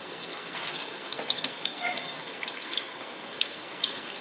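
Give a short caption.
Hot oil in a kadai sizzling and crackling steadily as balls of fenugreek-and-moong-dal batter (methi gota) deep-fry, with scattered sharper pops.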